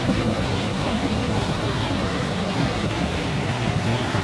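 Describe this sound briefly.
Muddy floodwater cascading over a rocky cliff as a waterfall.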